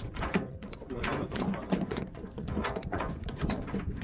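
Heavy steel lashing chain clinking and rattling as it is pulled and laid out link by link on a wooden trailer deck, many short irregular metallic clanks, while it is being tensioned to tie down a load.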